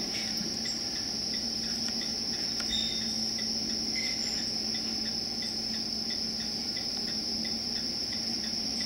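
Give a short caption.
Crickets trilling in a steady, high-pitched evening chorus.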